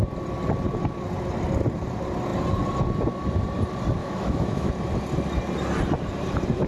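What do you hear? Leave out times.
Steady engine and road noise of a vehicle driving along a highway.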